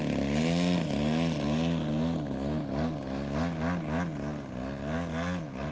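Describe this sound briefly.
Radio-controlled aerobatic plane's engine and propeller running hard and steady while the plane hangs in a prop hover.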